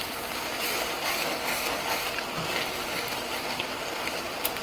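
Rohu fish roe sizzling steadily as it fries in a pan over raised heat, cooked down until dry and browned, with a wooden spatula stirring and scraping through it.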